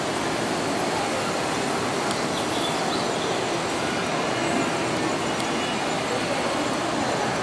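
Märklin AC HO-scale model train running along the track: a steady rolling and motor noise, with a couple of faint clicks.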